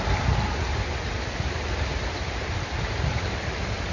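Steady outdoor background noise: a shallow creek running, with uneven low wind rumble on the microphone.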